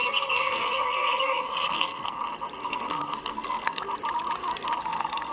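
Single-serve coffee brewer running, a thin stream of coffee pouring and splashing into a ceramic mug. The sound is steady and strongest for the first two seconds, then eases and turns rougher with small splashes.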